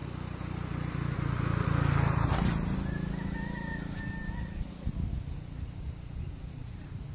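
A vehicle passes on the bridge with a low rumble that swells to its loudest about two seconds in, then fades. A distant rooster crows once, starting about three seconds in. Gusts of wind buffet the microphone after that.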